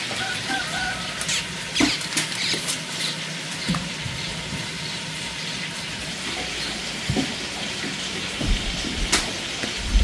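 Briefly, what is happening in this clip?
Pork ribs and shanks frying in hot fat, a steady sizzle, with scattered knocks and clatter.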